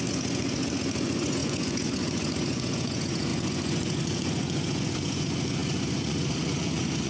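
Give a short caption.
Kasinski Mirage 250's V-twin engine running at a steady idle, hooked to vacuum gauges while its two carburetors are balanced.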